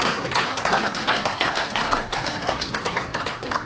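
A small audience clapping, a dense patter of many hand claps that dies away near the end.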